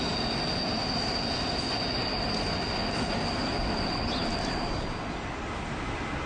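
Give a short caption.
Rail wheels squealing on the track as a train runs.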